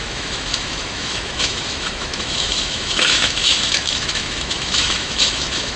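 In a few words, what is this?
rustling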